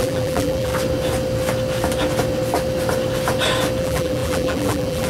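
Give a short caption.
Light, irregular footfalls on the floor from exercising on the spot, faint taps over a steady high hum.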